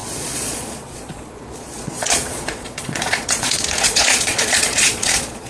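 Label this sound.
paper packet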